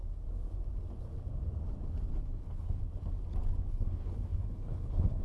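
Car engine and road noise heard from inside the cabin: a low rumble that dips at the start and then grows steadily louder as the car makes a turn and picks up speed.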